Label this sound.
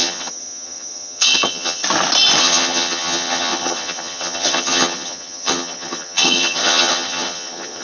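insects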